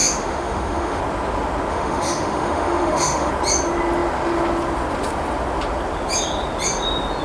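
Steady background hiss with faint short high chirps of birds now and then, and a few soft low coos near the middle.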